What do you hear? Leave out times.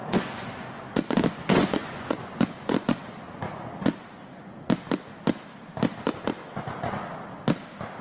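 Aerial fireworks shells bursting in a dense, fast barrage of sharp bangs, with crackling in between.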